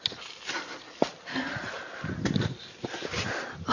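Footsteps scuffing through soft sand, with breathing close to the microphone.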